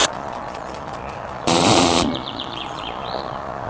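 Pressure washer with a foam cannon spraying, a loud hiss over the pump's steady hum, cutting off just after the start. A second half-second burst of spray comes about two seconds in, followed by a few short high chirps.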